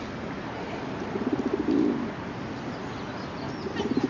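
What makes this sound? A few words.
pigeon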